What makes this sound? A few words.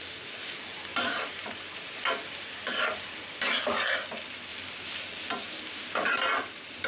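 frying pan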